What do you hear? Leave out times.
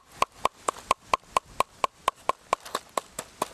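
Large knife chopping fish on a round wooden chopping board.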